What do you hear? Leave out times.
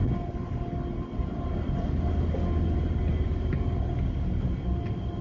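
Steady low drone of the tour boat's engines and machinery.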